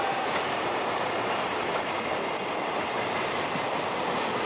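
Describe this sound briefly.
JR Central 373 series electric train pulling in alongside the platform.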